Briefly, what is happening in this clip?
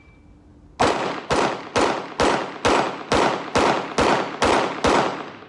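A shot timer gives one short beep.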